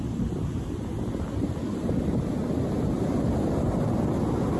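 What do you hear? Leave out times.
Cyclone storm wind buffeting a phone microphone with a heavy, gusty rumble.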